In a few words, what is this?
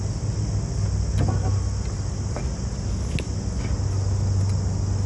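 insect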